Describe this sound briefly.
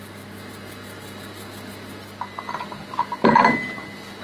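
Tea being poured into a porcelain cup.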